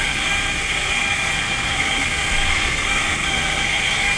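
A steady mechanical hum with a thin, constant high whine on top, unchanging throughout.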